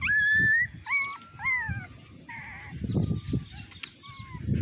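German shepherd whining: one long high-pitched whine rising slightly near the start, then several shorter whimpers that rise and fall, growing fainter.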